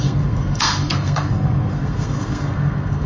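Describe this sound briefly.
Fiskars scissors snipping grosgrain ribbon, trimming the bow's edge.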